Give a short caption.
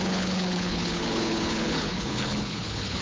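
Plymouth Duster's 340 small-block V8 running on open headers, with no mufflers fitted, being revved.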